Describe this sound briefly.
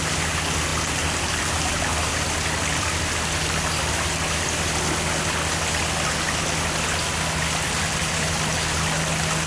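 Steady rushing of running water, even and unbroken, with a faint low hum underneath.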